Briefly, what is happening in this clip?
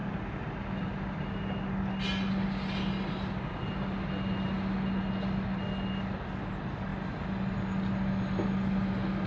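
Comeng electric train standing at the platform with a steady hum.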